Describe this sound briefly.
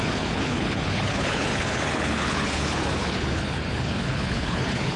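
Boeing 747-400's four jet engines at takeoff thrust: a loud, steady jet roar as the jumbo rolls down the runway and lifts off, swelling and easing a few times as it passes.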